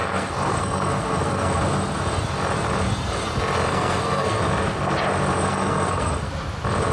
at the beginning of the recording a truck passing just by the mics, then various construction sounds